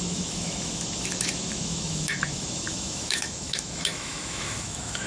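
Sharp metallic clicks and ticks, a few close together just past the middle, from a small screwdriver prying at a snap ring in a Dana 60 front locking hub.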